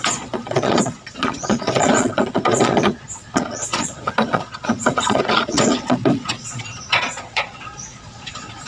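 Irregular soft rustles, taps and clicks from hands handling the medicated water jug and its container.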